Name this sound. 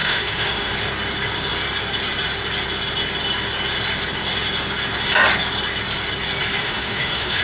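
clicks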